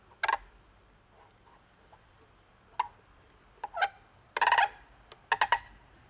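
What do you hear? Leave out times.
Green-wood backpack-frame parts knocking against each other and the wooden bench.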